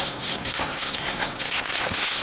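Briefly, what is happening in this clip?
A brown kraft-paper band around a stack of game rulebooks being broken and pulled off.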